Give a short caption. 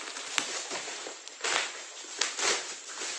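Black plastic parcel wrapping and packing tape crinkling and crackling as a box cutter slices it open, in irregular rustling bursts.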